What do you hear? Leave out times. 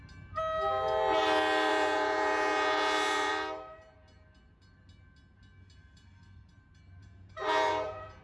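Diesel freight locomotive's multi-chime air horn sounding the grade-crossing signal as the train approaches a crossing: two long blasts, a short one.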